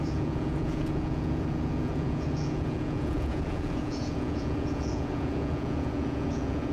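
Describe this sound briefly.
Cabin sound of a Scania K280UB city bus under way: the steady drone of its rear-mounted diesel engine and drivetrain mixed with road noise, with light rattles from fittings.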